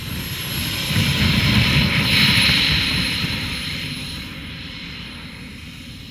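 Engine of a radio-controlled model Viper Jet rolling out on a grass strip after landing, a steady high whine over a rushing noise that swells to a peak about two and a half seconds in and then fades away.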